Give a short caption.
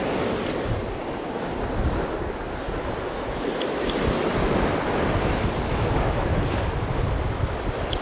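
Sea surf washing and breaking over shoreline rocks, a steady wash with wind buffeting the microphone.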